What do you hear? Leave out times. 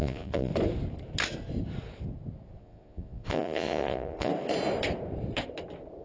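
Four loud gunshots in two pairs.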